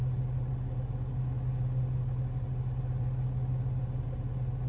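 John Deere Maximizer combine running while it unloads oats through its auger into a wagon: a loud, steady diesel drone with a strong low hum. The drone stops abruptly near the end.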